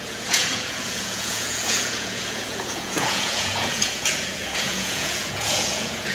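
Ice hockey play close to the boards: skate blades scraping and cutting the ice, with several sharp knocks of sticks on the puck and ice over a steady rink hum.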